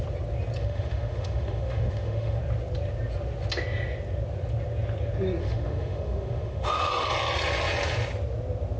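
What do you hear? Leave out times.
Aerosol can of Whip Shots vodka-infused whipped cream spraying into a mouth.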